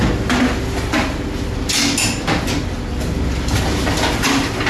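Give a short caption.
The boat's engine and longline hauler drone steadily as the line is hauled aboard, with a few steady humming tones.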